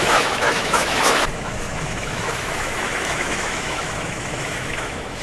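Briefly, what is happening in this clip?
Steady outdoor wind noise on the microphone.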